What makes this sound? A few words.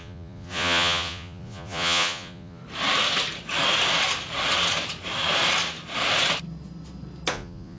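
curtain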